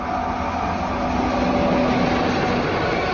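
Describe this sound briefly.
A JR Freight EF64 electric locomotive passes.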